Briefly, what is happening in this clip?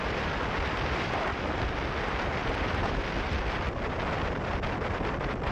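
Steady rush of wind on the microphone of a GoPro Hero4 Session riding on a Yamaha R15 motorcycle cruising at about 100 km/h.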